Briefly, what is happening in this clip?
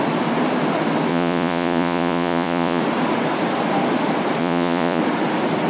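Tokyu 5050-series electric commuter train standing at a platform with a steady hum from its onboard equipment.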